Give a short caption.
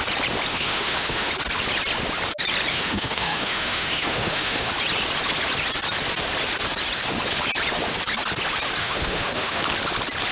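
Corded electric orbital sheet sander running steadily as it sands a wooden board.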